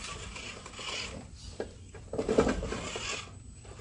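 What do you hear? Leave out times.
RC rock crawler's small electric motor and geared drivetrain whirring in short stop-start throttle bursts as it crawls over logs.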